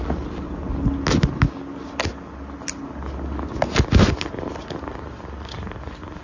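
Scattered sharp clicks and knocks as a kitten paws at the thin metal bars of a wire playpen, with a low hum underneath. The loudest knock comes about three and a half seconds in.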